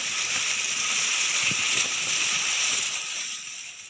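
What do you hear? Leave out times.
Tall grass and reed stalks rustling and swishing as someone pushes through them, with stalks brushing close to the microphone.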